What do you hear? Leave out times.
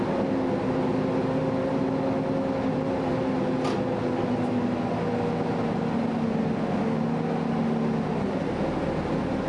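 Cummins ISL9 diesel engine and drivetrain of a 2011 Gillig Advantage transit bus, heard from inside the passenger cabin while the bus is under way.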